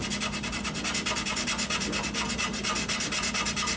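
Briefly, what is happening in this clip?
Black felt-tip marker scratching rapidly back and forth on paper, in stretches with short pauses between them.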